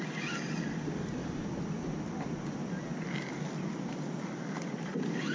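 Steady wind noise on the microphone by the river, with a quick cluster of knocks and clicks near the end as the rod and spinning reel are jerked.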